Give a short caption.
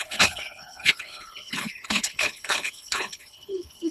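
Scattered sharp clicks and taps of small objects being handled on a concrete tomb slab.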